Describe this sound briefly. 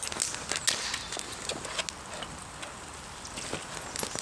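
Small open wood fire of thin green sticks crackling, with sharp irregular pops scattered through.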